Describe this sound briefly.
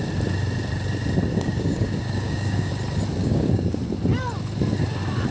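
A motor vehicle's engine running steadily close by, with a constant low rumble, and a few short rising-and-falling shouts or calls scattered through.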